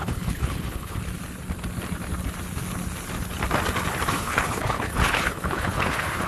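Newly installed Mercruiser 260 V8 sterndrive engine running under way on a test run, a steady low rumble mixed with wind buffeting the microphone; the wind and water rush grow stronger about halfway through.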